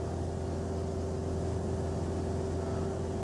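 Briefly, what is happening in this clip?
Steady drone of a Grumman light aircraft's piston engine and propeller in flight, heard inside the cabin: a strong low hum with a steady higher tone over it and a hiss of rushing air.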